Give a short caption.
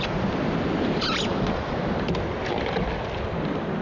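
Steady wind and water noise around a fishing kayak, with several short, sharp splashes as a hooked fish thrashes at the surface beside the hull.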